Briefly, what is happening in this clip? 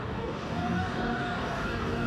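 Fire engine siren winding down in pitch.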